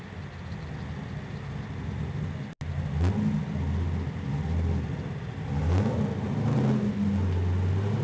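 A car engine running, its revs rising and falling, with a brief break in the sound about a third of the way through.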